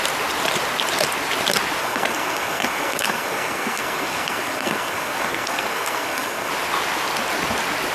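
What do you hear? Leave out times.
A dog chewing a raw kokanee salmon: irregular sharp crunches and clicks of teeth on fish bone and flesh.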